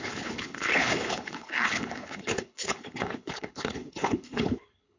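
Broom grass stalks and dry leaves rustling and crackling as they are gathered, three loud swishes about a second apart, followed by a run of short crisp crunching sounds that cuts off suddenly near the end.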